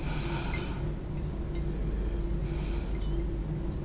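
A man sniffing wine from a glass held to his nose: two long inward breaths through the nose, about two and a half seconds apart, over a faint steady room hum.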